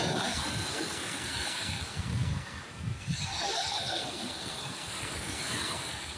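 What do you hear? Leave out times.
Sea waves washing and rushing.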